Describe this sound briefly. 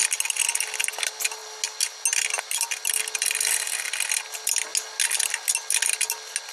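Pipe wrench and metal compressor fittings clinking, scraping and rattling in a long run of quick, irregular clicks as the wrench is worked onto the pressure-switch manifold.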